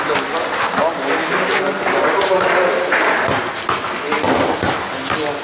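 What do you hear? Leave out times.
A football being kicked and juggled on an artificial-turf pitch.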